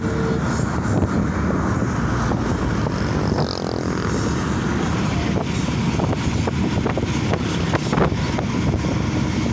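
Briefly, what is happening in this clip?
Hazara Express passenger train running, a steady loud rumble of the moving train with wind noise.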